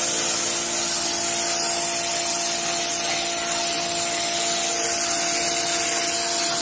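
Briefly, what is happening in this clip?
Pressure washer running with a steady motor hum and the hiss of its jet spraying dirt off an air cooler's louvered panel.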